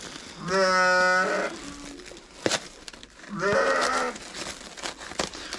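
Sheep bleating twice, the first call steady and the second wavering, with a single sharp click between them.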